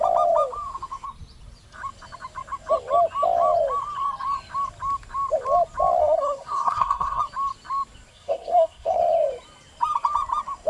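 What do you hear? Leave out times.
Zebra doves (perkutut) cooing.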